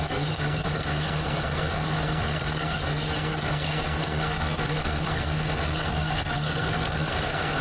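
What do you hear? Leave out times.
Snowmobile engines idling together in a steady drone.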